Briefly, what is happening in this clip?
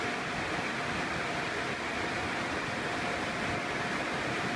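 Conveyor car wash tunnel running: water spraying and cloth brushes spinning against a pickup make a loud, steady rush, with a thin steady whine from the equipment running through it.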